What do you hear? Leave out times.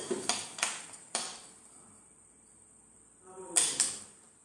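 Wooden puzzle pieces knocking and clicking against a glass tabletop.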